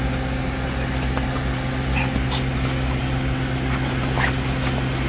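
Small dog playing on a bed, mouthing a hand: faint scratching and rustling of the bedding, a few soft ticks, over a steady low hum.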